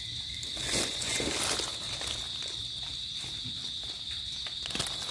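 Steady high-pitched insect chorus, with rustling of dry leaves and undergrowth as a person steps and reaches down about a second in, and a short sharp click near the end.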